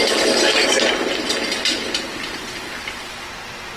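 A soft breathy draw on a JUUL vape pen, fading over about two seconds with a few light clicks, then near silence as the breath is held.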